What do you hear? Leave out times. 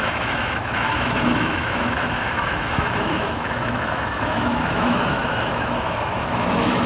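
Steady rushing ride noise from an open chairlift seat in motion along its cable, with wind buffeting the phone microphone.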